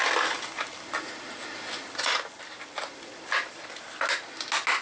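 Scattered light clicks and knocks of small bike parts and hand tools being picked up and handled during a bottom-bracket bearing job, most of them in the second half.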